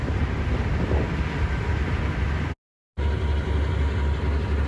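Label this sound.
boat engine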